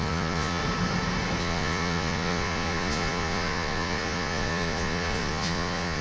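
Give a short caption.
Steady engine drone of an idling locomotive, with a low hum and a few faint steady higher tones.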